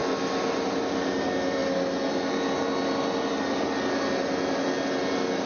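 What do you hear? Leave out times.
Ventrac 4520 compact tractor's three-cylinder Kubota engine running steadily at working revs while the front Tough Cut mower deck cuts grass: an even, unbroken drone with a steady whine.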